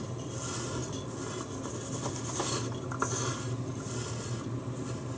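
Plywood combination lock dial turned by hand: the wooden discs and wheels rub and scrape against each other in several short swells, with a click about three seconds in.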